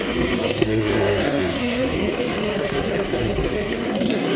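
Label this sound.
dirt bike engine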